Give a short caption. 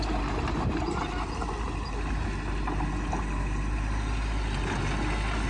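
Heavy diesel earthmoving machinery running steadily as a bulldozer and dump trucks work soil.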